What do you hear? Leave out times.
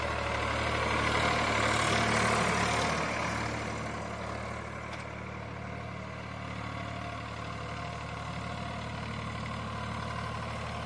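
VST Shakti 9045 DI tractor's diesel engine running steadily as it pulls a five-tyne cultivator through the soil.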